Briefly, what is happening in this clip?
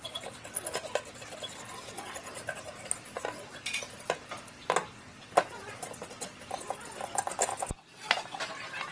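Irregular clinks, taps and scraping of small metal parts and hand tools being handled.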